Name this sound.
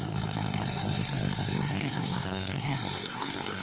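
tractor engine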